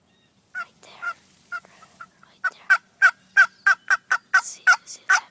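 Turkeys calling: a few scattered short calls, then a quick, loud run of short sharp calls, about three a second, through the second half.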